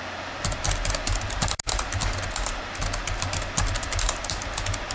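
Computer keyboard typing: a fast, uneven run of key clicks that starts about half a second in.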